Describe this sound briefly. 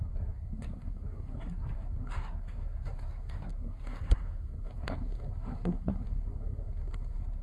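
Scattered clicks and clanks of steel hitch parts being handled (a safety chain, pins and a long hitch bar), over a steady low rumble.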